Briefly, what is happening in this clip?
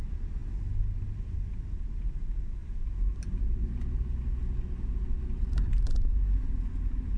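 Steady low rumble of a car's engine and road noise heard from inside the cabin while driving.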